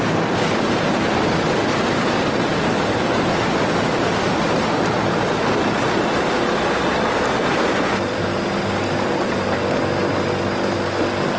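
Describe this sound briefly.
Small tiller outboard motor running as the boat moves.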